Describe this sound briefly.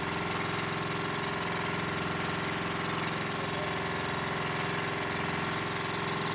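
Small diesel boat engine running steadily at an even speed.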